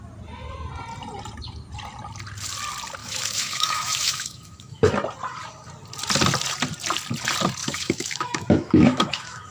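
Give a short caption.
Water poured from a plastic dipper into a plastic bottle, splashing and gurgling in three separate pours after a quieter start with a few drips.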